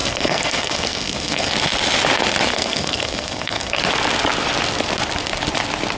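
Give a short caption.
Small kindling fire crackling, with irregular sharp pops and ticks: wet pine twigs burning in a small flame atop an upside-down fire lay. Twigs are shifted by hand now and then.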